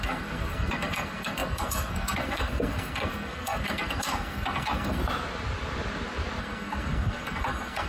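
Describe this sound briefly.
Open-end wrench clicking and tapping on the metal fitting of a brake flex line as it is fitted and turned to tighten the line. Irregular small metal clicks, in short clusters.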